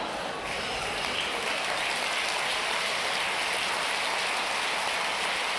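Live comedy audience applauding in a dense, steady patter, the clapping swelling about a second in.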